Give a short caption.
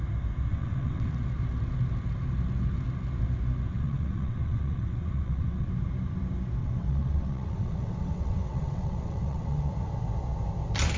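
A low, steady rumble that swells slightly.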